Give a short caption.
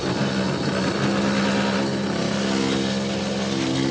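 Cat 308 excavator's diesel engine running under hydraulic load, its pitch shifting as the boom works.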